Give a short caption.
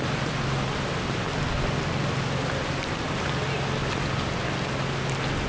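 Steady rain pattering, with scattered ticks of single drops, over a low steady hum.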